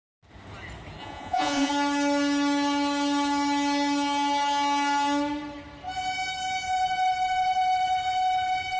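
Train horn blowing two long steady blasts: a lower-pitched one starts about one and a half seconds in, and a higher-pitched one follows it from about five and a half seconds in, still sounding at the end.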